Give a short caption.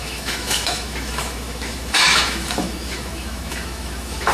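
Light knocks and clinks of hard objects against glass as artificial roses are handled and set into a vase on a glass table.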